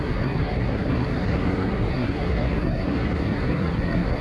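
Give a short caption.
Steady cabin noise of a Boeing 787-8 on final approach, heard from a window seat beside its Rolls-Royce Trent 1000 engine.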